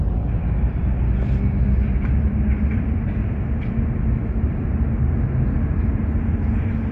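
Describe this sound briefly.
A heavy road vehicle going past close by.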